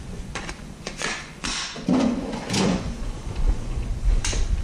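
A handful of sharp, irregularly spaced clicks and knocks: a DeWalt cordless-tool battery handled in a metal tool-chest drawer and clicked onto a cordless impact wrench.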